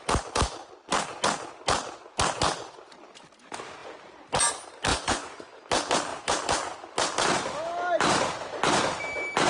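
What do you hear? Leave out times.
Production-division semi-automatic pistol firing a long string of shots, mostly in quick pairs, with a few short pauses between strings.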